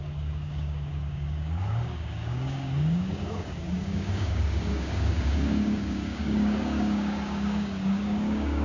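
A 4x4 off-roader's engine under load in deep mud: it holds a steady note, revs up over a second or two about one and a half seconds in, then stays at higher revs.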